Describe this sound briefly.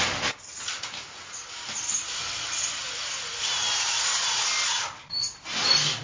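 A cordless drill driving screws in short runs.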